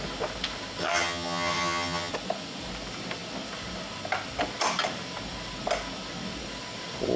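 Scattered sharp clicks and knocks of hands handling parts in a Tesla Model 3's 12V battery compartment as the new battery is fitted, the loudest about half a second in.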